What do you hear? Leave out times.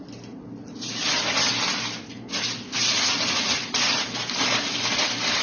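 Aluminium foil crinkling and crackling as it is folded tightly around a rack of raw ribs.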